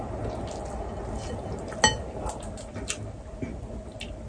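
Eating sounds from a meal taken by hand: a sharp, ringing clink against a ceramic dish about two seconds in, followed by a few lighter clicks and taps of food and fingers on plates and bowls.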